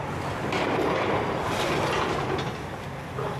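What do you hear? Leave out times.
Timbers of a wood-frame house cracking and crashing down under demolition.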